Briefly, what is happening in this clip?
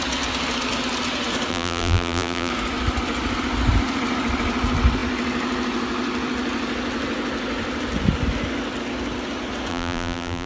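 G-scale model train running on garden track.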